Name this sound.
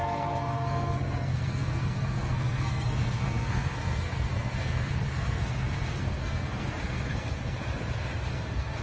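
freight train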